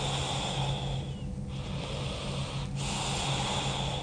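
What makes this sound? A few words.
breathing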